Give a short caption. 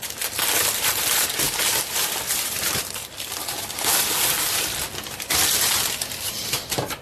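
Plastic mailing bag crinkling and tearing as it is cut open with a knife and a plastic-wrapped roll is pulled out of it. Irregular rustles and crackles, with some sharp snaps.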